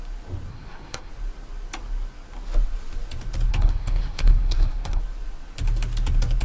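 Typing on a computer keyboard: a few separate clicks at first, then a quick run of keystrokes from about three seconds in.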